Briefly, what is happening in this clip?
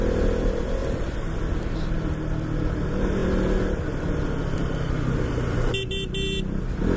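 Motorcycle engine running on the move, its pitch rising and falling again and again as the throttle opens and closes.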